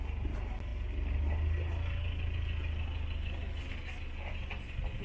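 A steady low rumble with a faint hiss above it and a few faint ticks.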